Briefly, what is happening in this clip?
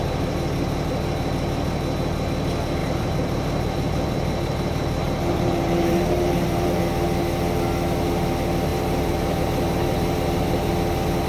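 A large engine running steadily throughout.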